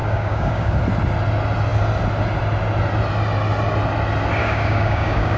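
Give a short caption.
Cog railway diesel locomotive pushing a passenger coach uphill.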